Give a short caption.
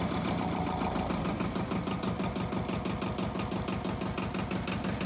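Yanmar 2210D compact tractor's 22 hp two-cylinder diesel engine idling at low rpm.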